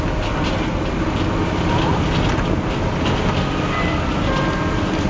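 Leyland Olympian 11M double-decker bus's Cummins LT10 diesel engine running steadily as the bus cruises, heard from inside the bus.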